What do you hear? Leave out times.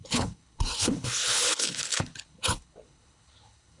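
Knife blade slicing through molded kinetic sand, a series of gritty crunching cuts, some short and some drawn out.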